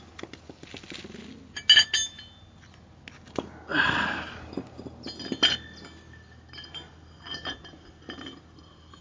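A steel shaft with a pulley fitted on it clinking and clanking against brick and concrete as it is handled, several sharp knocks that leave a brief metallic ring, with a short scrape about three and a half seconds in.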